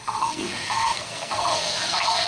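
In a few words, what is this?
bird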